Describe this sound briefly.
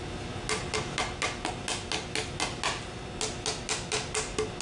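Ball-peen hammer tapping lightly around the copper windings of a GM CS144 alternator stator, knocking swollen or out-of-place windings back so they won't rub the rotor.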